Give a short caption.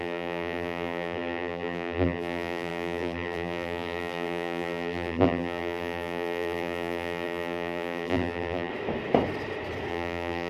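Steady machine hum with a high whine held throughout, broken by a few light knocks of the metal brake plate being handled and wiped on the table.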